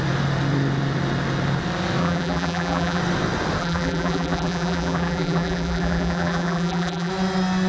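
CX-20 Cheerson Auto Pathfinder quadcopter's electric motors and propellers buzzing, picked up close by the Mobius action camera mounted on it, with a hiss of airflow. The pitch shifts up and down in small steps as the motor speeds change.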